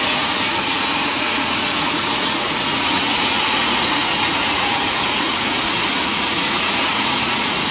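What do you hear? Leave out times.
Vertical band saw of a log-carriage sawmill cutting lengthwise through a teak log, a steady sawing noise of blade through wood over the running machine.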